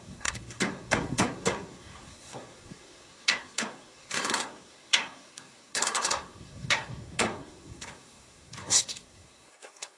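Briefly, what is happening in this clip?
Hand tools and a clamp worked against a car's aluminum grille and sheet-metal front end: irregular sharp clicks, taps and metallic rattles.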